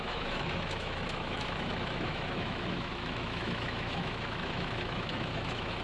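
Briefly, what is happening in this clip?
Small farm tractor's engine running as it cuts through tall grass with a rear-mounted rotary cutter.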